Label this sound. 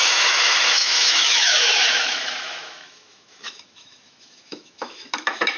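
mitre saw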